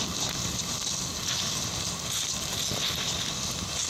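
Thermite still burning and glowing in a metal bowl: a steady hiss with scattered, irregular crackles and pops.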